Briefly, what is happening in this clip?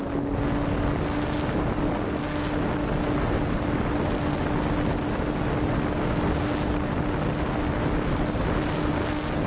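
Onboard sound of a SkyMule RC model plane in flight: its electric motor and propeller give a steady hum that sags slightly in pitch a couple of times as the throttle changes, over heavy wind rush on the camera microphone.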